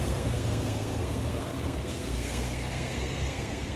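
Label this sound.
bus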